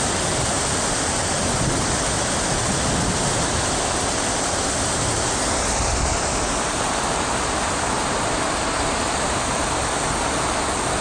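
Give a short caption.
Fountain water jets splashing continuously into the basin: a steady rushing hiss of falling water.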